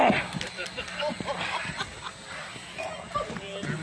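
A wrestler's loud, falling yell as he is slammed onto the ring mat, followed by scattered short shouts and grunts.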